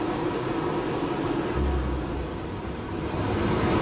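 Jet engines of F/A-18 Super Hornet-type aircraft running on deck: a steady loud rush with a thin high whine, easing a little past halfway and swelling again near the end.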